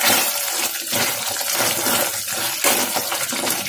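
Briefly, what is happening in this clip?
Thick curry gravy sizzling in a kadhai on the gas as a steel spoon stirs it.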